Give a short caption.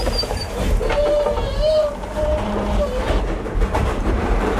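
Wooden post-windmill machinery running.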